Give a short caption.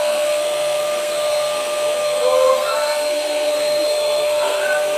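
Electric HVLP paint sprayer running while spraying: the floor-standing turbine blows a steady whine with an airy hiss through the hose and gun.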